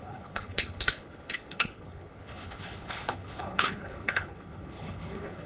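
A steel spoon clinking against a stainless steel pot while stirring vegetables: a string of short, sharp metal clinks at irregular intervals.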